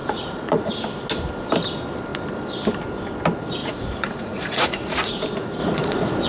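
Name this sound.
drill chuck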